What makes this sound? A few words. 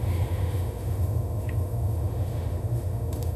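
telephone dial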